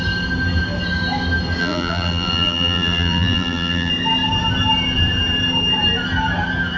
Soundscapes > Urban
The sound of an MBTA Green Line train in downtown Boston screeching as it rounds a corner.
MBTA, subway